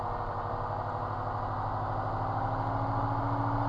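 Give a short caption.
Light aircraft's piston engine and propeller running at low taxi power, heard inside the cockpit.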